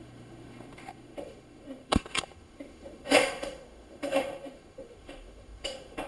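Light clicks and soft rustling knocks from hands handling a dirt bike air filter and its housing on a paper towel. There is a sharp click about one and a half seconds in, and the loudest knock comes a second later.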